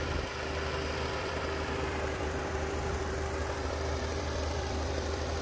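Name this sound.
diesel engine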